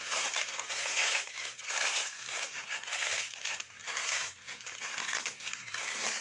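Potato chips being crushed by hand inside their foil snack packet: repeated crunching, crinkling squeezes, one every half second to second.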